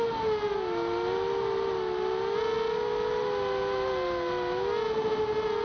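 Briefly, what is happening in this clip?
Walkera Rodeo FPV quadcopter's electric motors and propellers whining in flight, close up at the onboard camera. Several steady tones waver and dip in pitch with throttle changes.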